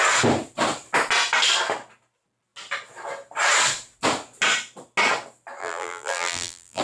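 CCM Heat street hockey stick clacking and scraping on a hard floor as pucks are shot, with sharp knocks of stick on puck, in a rapid run of several hits a second with a brief pause about one and a half seconds in.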